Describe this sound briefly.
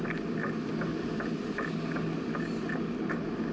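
Steady riding noise of a bicycle on an asphalt path at about 17 km/h: tyres rolling and wind on the bike-mounted camera's microphone, with a low hum and light rattling ticks throughout.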